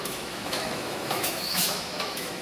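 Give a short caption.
1914 Richard Hornsby twin-cylinder gas engine running steadily.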